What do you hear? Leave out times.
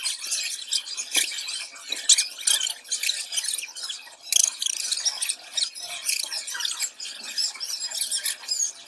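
A metal spoon scraping and squeaking against shaved ice and melon rind in a hollowed-melon dessert bowl, a quick run of short, high-pitched scrapes.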